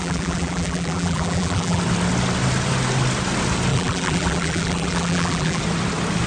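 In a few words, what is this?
off-road vehicle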